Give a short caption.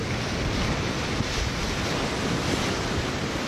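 Whitewater river rapid rushing close around a kayak: a loud, steady roar of fast, churning water.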